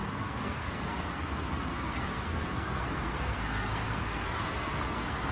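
Steady urban road traffic: a continuous rumble of passing cars and tyre noise.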